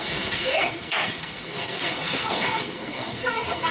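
Two sharp clicks about a second apart as a small steel carving knife blade is handled at a bench grinder, under faint, low speech.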